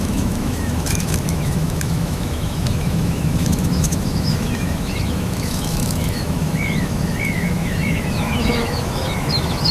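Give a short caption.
Outdoor marsh ambience: a steady low rumble under many small, faint bird chirps.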